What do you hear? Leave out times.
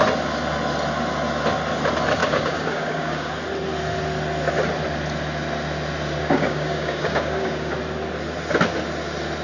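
A JCB 140 excavator's Cummins diesel engine running steadily under load.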